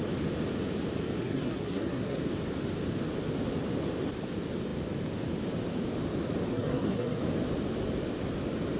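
Steady low rushing noise with no distinct events, easing slightly just before the end.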